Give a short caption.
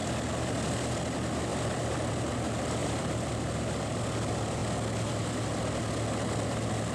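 Four Wright R-3350 radial engines of a Boeing B-29 Superfortress running with propellers turning, a loud, steady drone.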